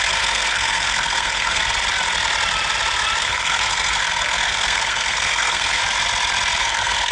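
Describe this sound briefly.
Small motor of a bamboo toy combine harvester running steadily, a whirring whine that wavers slightly in pitch, along with the mechanical noise of its gears and belt drive.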